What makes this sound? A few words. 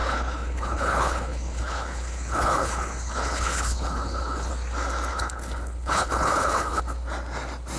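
breathing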